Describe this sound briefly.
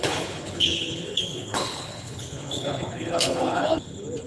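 Badminton rallies.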